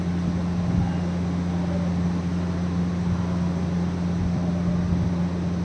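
Steady low machine hum with an even drone and hiss throughout.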